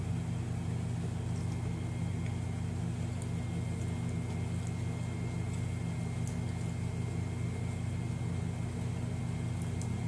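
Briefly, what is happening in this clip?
Steady low machine hum of a room appliance.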